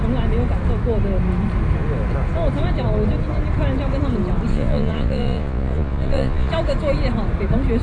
中正區幸福里, Taipei City - Street Forum
Walking through the site in protest, Traffic Sound, People and students occupied the Legislature, A group of students and university professors sitting in the park solidarity with the student protest movement
Binaural recordings
Taipei City, Taiwan, 21 March 2014